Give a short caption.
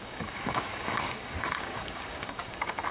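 Young kittens' claws scrabbling and scratching on a carpet-covered cat tree and carpeted floor as they play: irregular short scratches and ticks.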